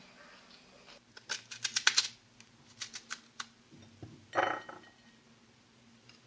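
Small knife cutting through a crisp pear by hand, heard as a quick run of sharp clicks and then a few scattered ones. About four and a half seconds in there is a louder short knock with a faint ring as a pear half is set down on a ceramic plate.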